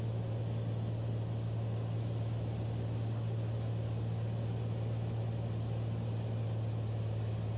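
1952 Beechcraft Bonanza's flat-six piston engine and propeller droning steadily in cruise-descent, heard from inside the cabin with a constant low hum under airflow noise.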